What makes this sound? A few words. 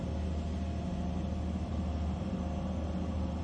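boat engine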